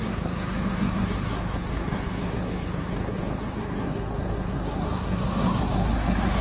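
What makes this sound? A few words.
tractor engine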